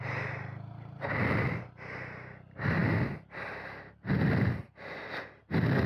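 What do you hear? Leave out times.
A person panting hard.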